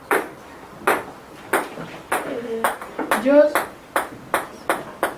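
Table tennis rally: a ping-pong ball clicking off rubber paddles and a desktop in sharp, short ticks, about one to two hits a second.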